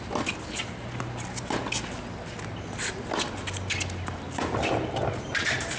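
Tennis ball being struck by racquets and bouncing on a hard court, sharp knocks about every one and a half seconds, over a low murmur from the crowd.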